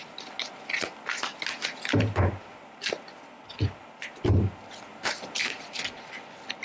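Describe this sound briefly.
A deck of tarot cards being handled and shuffled: irregular quick flicks and snaps of the cards.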